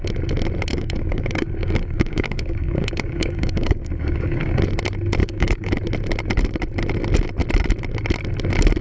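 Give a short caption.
Moped engine running as it rides over a bumpy dirt track, with wind and jolting noise on the bike-mounted camera's microphone.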